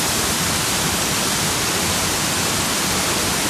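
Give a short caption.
Sol Duc Falls: water plunging in several channels over rocks into a narrow gorge, a steady, even rush with no letup.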